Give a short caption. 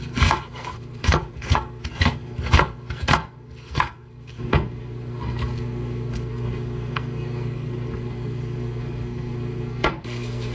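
Kitchen knife slicing an onion on a wooden cutting board.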